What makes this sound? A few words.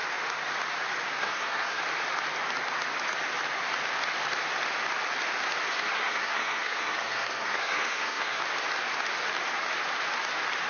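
applause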